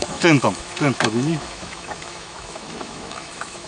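A man's voice speaking briefly, then faint background noise for the rest of the time.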